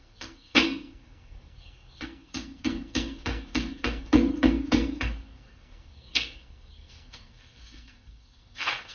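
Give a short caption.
Hand tools knocking on metal engine parts.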